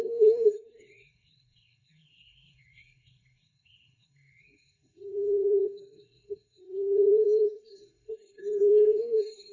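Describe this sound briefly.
Emerald dove cooing.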